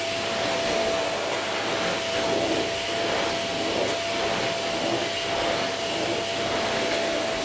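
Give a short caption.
Vacuum cleaner running continuously on carpet: a steady, high motor whine over the rush of suction, with an uneven rustling as the nozzle moves over the carpet pile.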